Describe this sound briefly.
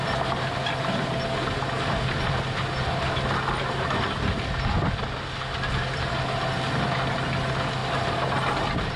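Tractor-drawn John Deere row-crop planter working through strip-tilled corn stalk ground. A steady tractor engine drone runs under light, irregular rattling and knocking from the row units and closing wheels.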